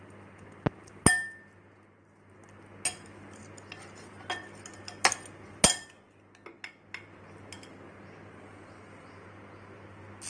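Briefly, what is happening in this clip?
A steel spoon clinks sharply against a glass bowl a handful of times while bread is turned in beaten egg.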